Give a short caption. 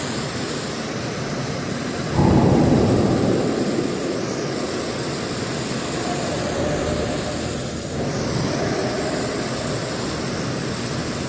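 Oxy-fuel torch flame hissing steadily while heating a copper P-trap joint for brazing.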